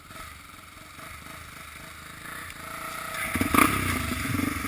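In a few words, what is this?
ATV engine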